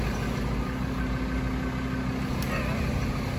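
A car driving on a wet road: steady engine hum with hiss from the tyres and road.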